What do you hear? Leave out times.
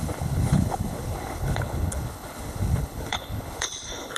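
Hammer striking a steel chisel to cut a notch into a wooden fence post for a stay.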